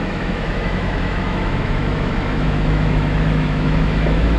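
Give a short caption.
Jeep Wrangler engine running as it drives along, a steady low rumble with the engine note rising and falling a few times.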